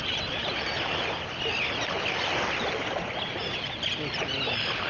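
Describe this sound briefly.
A flock of seabirds calling without a break, many short, shrill calls overlapping one another, over a steady rush of surf and wind.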